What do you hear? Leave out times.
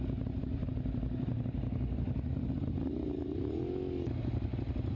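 Motorcycle engine running under heavy wind rush on the rider's microphone.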